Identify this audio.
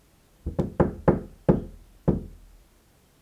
Sound effects > Objects / House appliances
Door hinge low cracking (knocking like) 2
Subject : A door hinge making this noise as it swings open narually. As if someone was knocking at it. Date YMD : 2025 04 19 Location : Indoor Gergueil France. Hardware : Tascam FR-AV2, Rode NT5 XY Weather : Processing : Trimmed and Normalized in Audacity.